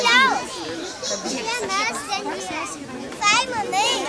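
A group of young children's voices chattering and calling out, mixed with adult speech, as they play together.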